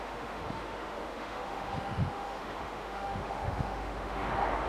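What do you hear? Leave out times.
Vande Bharat Express electric train set approaching at speed, heard from a distance.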